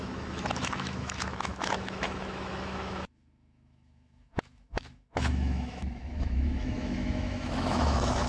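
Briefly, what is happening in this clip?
A car tyre rolls slowly over soft and plastic-wrapped objects on asphalt and crushes them, with crackles, crunches and sharp snaps over the steady low hum of the car's running engine.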